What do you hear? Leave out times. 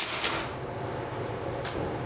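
Steady mechanical hum of ventilation fans.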